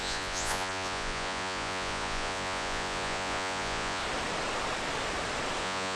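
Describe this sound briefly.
Steady rush of a flowing stream.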